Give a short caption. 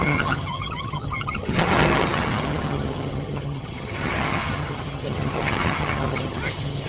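Small waves breaking on a sand beach.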